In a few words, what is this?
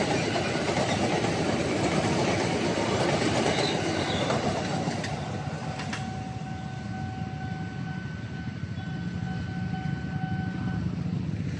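train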